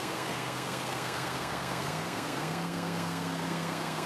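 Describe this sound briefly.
White-water rapids rushing steadily, with a 14-foot jet-drive sprint boat's engine running over them.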